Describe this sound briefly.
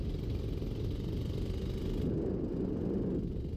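Wind rushing over and buffeting the action camera's microphone in paraglider flight.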